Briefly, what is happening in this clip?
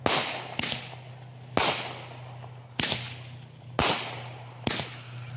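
Consumer aerial fireworks firing shot after shot.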